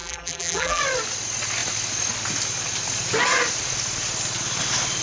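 Bornean pygmy elephant calf giving two short, high squeaky cries that rise and fall in pitch, the second about two and a half seconds after the first and louder.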